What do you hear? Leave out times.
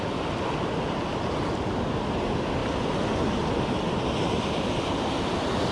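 Sea surf breaking and washing steadily over a shallow rocky reef, with wind on the microphone.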